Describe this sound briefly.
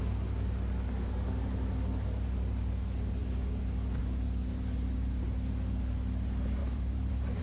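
Sea Ray 330 Sundancer under way at cruise: the steady drone of its MerCruiser 7.4-litre (454) V8 inboard power, with water rushing along the hull and wind on the microphone.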